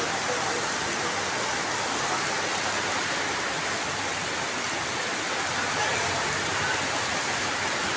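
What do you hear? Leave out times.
Heavy downpour: a steady, even rush of rain on the flooded pavement and on the tarpaulin canopies overhead, with water streaming off the canopy edges.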